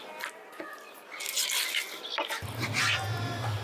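Kitchen knife cutting raw chicken on a plastic cutting board, with scraping strokes and two sharp taps as the blade hits the board, about half a second in and again near two and a half seconds.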